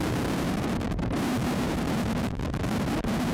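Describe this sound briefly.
Loud churning whitewater of a tidal rapid, heard from a camera that is being washed under and through the water. The sound is a heavy, steady rush, with a few brief dips in its hiss.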